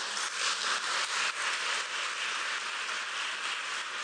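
Audience applauding: many hands clapping together, starting suddenly and holding steady.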